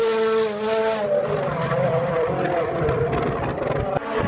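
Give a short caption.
Turbocharged four-cylinder World Rally Car engines running flat out as the cars come past on a tarmac stage. The engine note climbs and drops sharply again and again at the gear changes.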